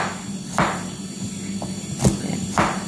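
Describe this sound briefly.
Four sharp knocks, unevenly spaced, from hands handling food and utensils on a kitchen counter, over a steady low hum.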